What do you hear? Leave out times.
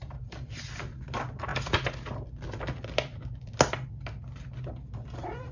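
Plastic wrap being torn and crinkled off a Blu-ray SteelBook package, in scattered bursts with a few sharp clicks, over a low steady hum.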